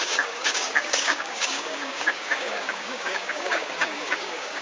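A flock of mallards quacking, many short quacks a second overlapping one another.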